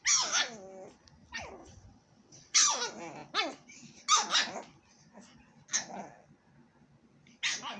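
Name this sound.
dog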